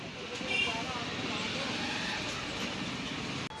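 A steady rushing outdoor background noise, with a faint voice about a second in; it stops abruptly near the end.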